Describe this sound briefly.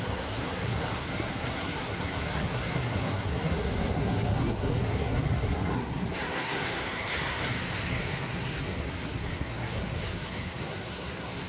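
Continuous loud rush of sea surf, with wind buffeting the microphone.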